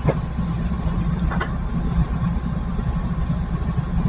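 Steady low rumble of background noise with a couple of faint clicks, about a third of a second and one and a half seconds in.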